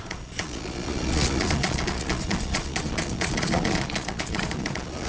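Paintbrush scrubbing and dabbing paint into the screw heads and end grain of a wooden hive body: a rapid, irregular run of dry scratchy ticks, building from about a second in.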